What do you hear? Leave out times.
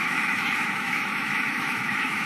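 Large audience applauding steadily, a dense even clatter of many hands clapping.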